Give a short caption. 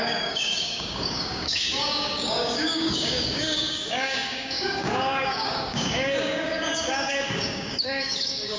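A basketball bouncing on a hardwood gym floor during live play, with players' voices echoing through a large gymnasium.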